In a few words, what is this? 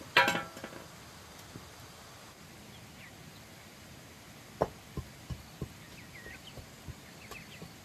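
hammer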